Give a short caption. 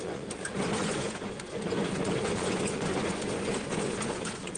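Plow truck's engine running steadily under load, heard inside the cab, with scattered knocks and rattles as the truck pushes thin snow along a rutted driveway. The work is hard on the truck.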